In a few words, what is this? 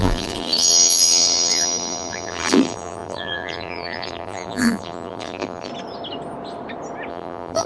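chime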